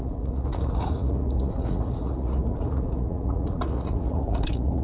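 Biting into and chewing a toasted, buttered lobster roll, with a few short crunches from the bread over a steady low rumble.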